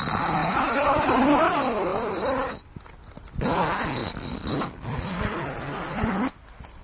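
Two long, wavering animal cries, the pitch sliding up and down, with a short break between them about three seconds in.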